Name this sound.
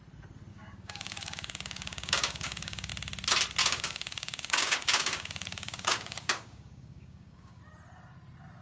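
airsoft gun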